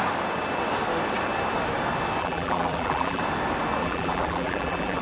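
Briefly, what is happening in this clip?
City street traffic: a steady wash of passing cars.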